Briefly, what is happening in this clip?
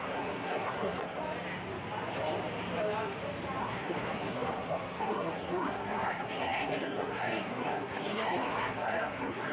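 Many children's voices chattering at once, overlapping into a steady babble with no single speaker standing out.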